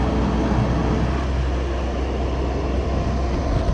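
Steady low engine drone, an engine running without change in speed.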